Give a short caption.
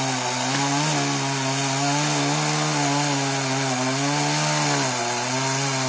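Gasoline chainsaw cutting into a large oak trunk during felling.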